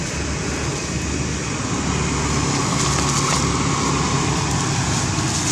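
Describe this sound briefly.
Steady outdoor background noise with a low rumble underneath, like distant traffic; no calls from the monkeys stand out.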